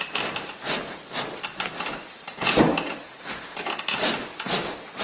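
Reclining rear seatback of a 2007 Toyota Avalon being pushed by hand after its release handle is pulled, giving irregular soft clunks and rubbing of the seat mechanism and leather. The loudest knock comes about three seconds in.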